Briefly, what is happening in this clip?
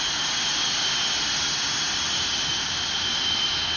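F/A-18 Hornet jet engines running on the ground, a steady loud rush with a high-pitched whine.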